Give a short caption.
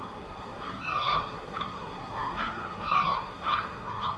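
A flock of geese honking, many short calls overlapping and repeating through the whole stretch.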